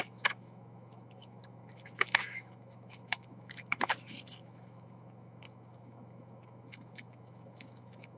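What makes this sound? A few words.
pliers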